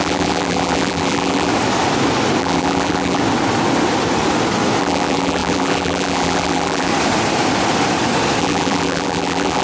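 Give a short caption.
Floodwater rushing steadily past, a continuous even noise without breaks.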